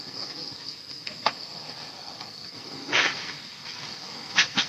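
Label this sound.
air rifle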